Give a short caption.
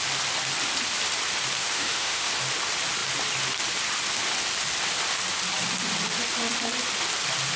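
Steady rain-like hiss, with faint muffled voices in the background and a few light clicks.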